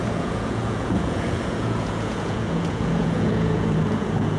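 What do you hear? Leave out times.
Distant aerial fireworks shells bursting far off.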